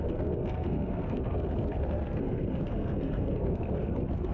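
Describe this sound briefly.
A car driving on a rain-soaked road in heavy rain: a steady rumble and hiss of tyres on the wet road, with raindrops ticking on the car throughout.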